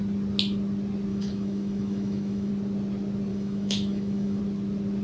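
Small pruning snips cutting thin pomegranate twig tips: a sharp snip about half a second in, a fainter one soon after, and another near four seconds, over a steady low hum.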